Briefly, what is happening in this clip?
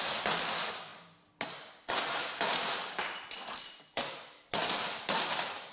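Steel hammer striking a steel bearing cup to drive a tapered roller bearing into a Ferguson TE20 tractor's rear axle housing.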